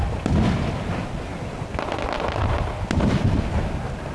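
Aerial firework shells bursting: sharp bangs at the start and about half a second in, a quick run of crackling pops about two seconds in, then another loud bang about three seconds in, each followed by a low rumble.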